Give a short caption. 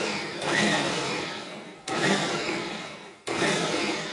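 Bosch Universal Plus stand mixer's motor jogged in short pulses while mixing flour, eggs and oil into a crumbly pasta dough. Each pulse starts suddenly and winds down.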